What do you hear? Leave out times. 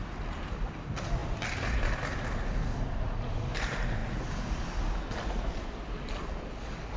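Ice hockey skate blades gliding and scraping on the ice, with several sharper, hissing scrapes.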